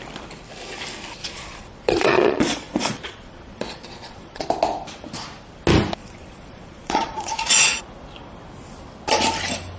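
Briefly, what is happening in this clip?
Irregular clinks, knocks and rustles of smoothie ingredients going into a plastic Nutribullet blender cup.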